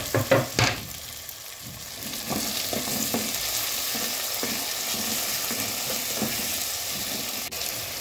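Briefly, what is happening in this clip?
Chopped onions and carrots frying and sizzling in an aluminium pot, stirred with a wooden spoon in short scraping, knocking strokes.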